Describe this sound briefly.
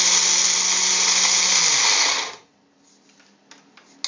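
Electric blade grinder of a kitchen combine running steadily as it grinds peeled cocoa beans.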